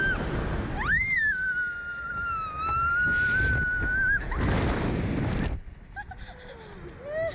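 A rider screaming on a slingshot catapult ride: short rising shrieks, then one long high-pitched scream held for about three seconds, with rushing wind buffeting the microphone in bursts. Near the end, short yelps and laughing cries.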